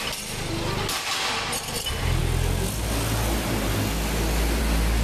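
Low, steady rumble of an engine running, which gets louder about one and a half seconds in.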